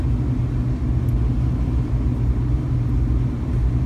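Steady low hum of room background noise, with a faint tick about a second in.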